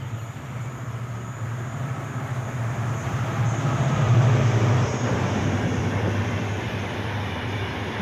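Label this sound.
train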